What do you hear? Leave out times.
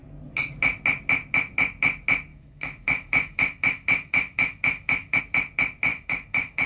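Chasing hammer tapping a steel chasing tool into 0.6 mm copper sheet set in pitch.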